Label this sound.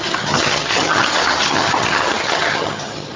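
applause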